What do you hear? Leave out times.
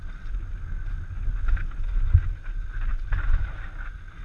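Wind buffeting a helmet-mounted action camera's microphone during a fast mountain-bike descent on a dirt forest trail, with the bike's low thumps and rattling over bumps.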